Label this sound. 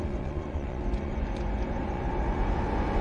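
music drone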